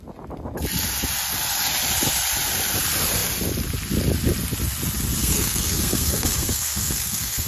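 Food frying in a pan over a campfire: a steady sizzle with fine crackles that starts suddenly about half a second in.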